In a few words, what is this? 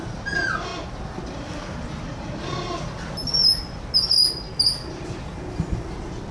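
animal call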